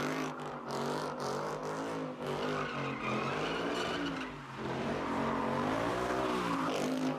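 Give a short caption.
Ford Mustang doing donuts, its engine revving up and down in repeated waves with the tyres spinning and squealing.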